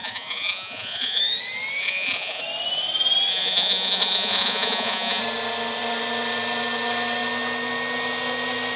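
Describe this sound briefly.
Align T-Rex 600 radio-controlled helicopter spooling up.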